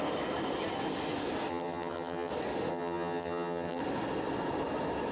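Keihan 13000-series electric train pulling out of an underground station platform: a steady running rumble of wheels and motors, echoing in the station.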